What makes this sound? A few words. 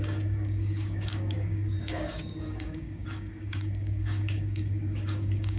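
plastic handling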